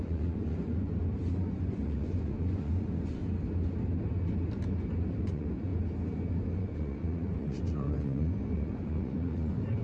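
Steady low hum from an open refrigerated display cooler in a convenience store, with a few faint clicks around the middle.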